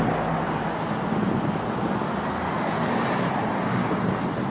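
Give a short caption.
Road traffic: cars passing along a street, a steady run of tyre and engine noise.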